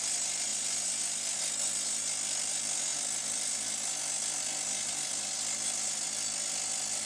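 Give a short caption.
Drillcom RD32 rock drill hammering steadily without a break, drilling a 70 mm hole with a button bit into hard grey granite; a loud, dense rattle with a strong high hiss.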